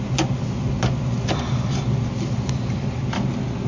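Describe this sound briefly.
Steady low mechanical hum of running HVAC equipment, with a handful of sharp clicks as a screwdriver works the terminal screws of a contactor.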